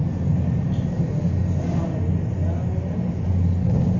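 Steady low rumble of background noise with a faint murmuring voice over it.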